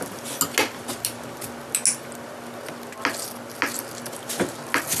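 Plastic bag rustling over a cutting board, then a knife slicing cod liver on it: sharp taps of the blade on the board, about one every second.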